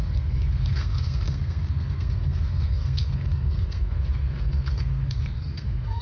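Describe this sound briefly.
Cats eating from a steel bowl, with scattered small clicks, over a steady low rumble.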